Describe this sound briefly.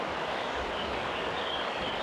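River water rushing in a steady, unbroken roar.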